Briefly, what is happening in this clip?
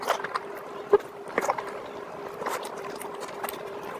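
Close-miked chewing and lip-smacking of curry-soaked meat and rice eaten by hand: an irregular run of wet smacks and mouth clicks.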